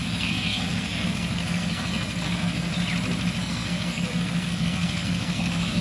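Steady low hum of an idling engine, unchanging in level, with faint brief chirps above it.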